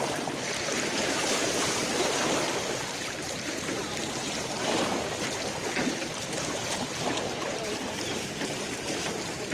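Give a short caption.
Small waves of lake water lapping and splashing in uneven surges.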